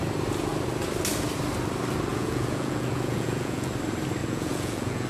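Steady low hum of a running motor, with a thin high whine held throughout and a single sharp click about a second in.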